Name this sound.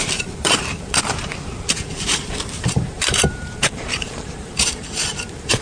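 knocking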